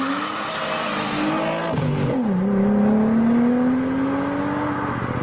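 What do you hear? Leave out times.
Audi estate car accelerating hard away, its engine note climbing through the gears with two upshifts where the pitch drops before rising again.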